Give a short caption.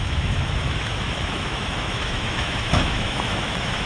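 Steady rain hissing on the jungle canopy, with scattered drops ticking on the camera. A low vehicle rumble rises now and then.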